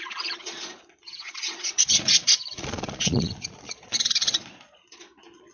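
A flock of budgerigars chattering and chirping, a dense run of rapid high warbles coming in clusters, with a couple of louder, lower sounds mixed in, one about two and a half seconds in.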